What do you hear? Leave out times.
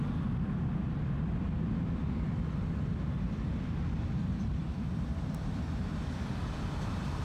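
Boeing 737-800 freighter's CFM56-7B turbofan engines, a loud steady jet rumble as the aircraft rolls away down the runway.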